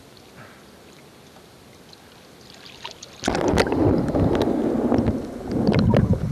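A camera pushed into seawater a little under three and a half seconds in: faint surface noise gives way suddenly to loud, muffled underwater gurgling and rushing over the submerged microphone, with many sharp clicks and knocks.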